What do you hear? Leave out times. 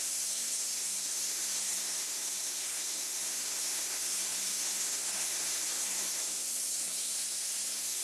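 CNC plasma torch cutting 1-inch-thick steel plate.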